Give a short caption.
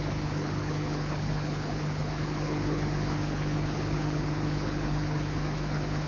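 Steady electrical hum with a constant hiss underneath; no tool strikes stand out.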